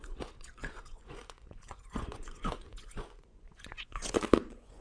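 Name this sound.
ice chewing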